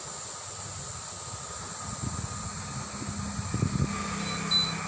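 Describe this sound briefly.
Air hissing steadily through a tyre inner tube's valve, with a thin whistle over the hiss.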